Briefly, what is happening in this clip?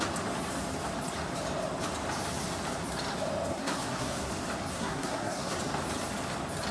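HM-ZD350D automatic rigid box making machine running.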